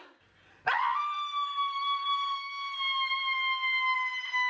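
A single long, high wailing cry that swoops up about a second in, holds one note for about four seconds while sagging slightly, then cuts off.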